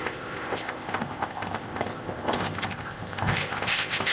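Engine assembly-line machinery running, with a steady background noise and metallic clattering and clicks, loudest about two and a half seconds in and again through the last second.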